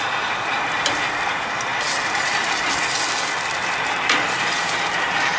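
Zucchini slices sizzling on a hot gas grill, a steady hiss. Metal tongs click against the grate or bowl twice: faintly about a second in and more sharply near the end.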